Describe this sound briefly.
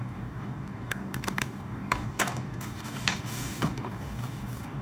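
Extra-fine-nib fountain pen and hand working on sketchbook paper.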